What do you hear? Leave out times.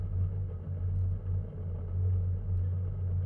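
Bowrider speedboat running at cruising speed: a steady low engine rumble mixed with wind over the microphone, rising and falling a little in loudness.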